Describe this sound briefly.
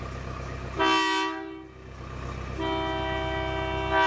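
Engine of a miniature GP38-style locomotive idling steadily.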